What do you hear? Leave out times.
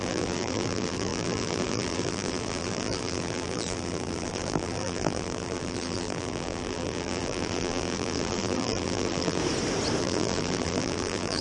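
Ocean surf breaking and washing up over the wet sand at the shoreline: a steady rushing of water.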